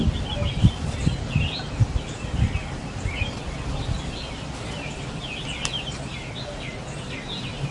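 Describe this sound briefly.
Small birds chirping and twittering in the background, with occasional snips of scissors cutting painted paper and a few low thumps.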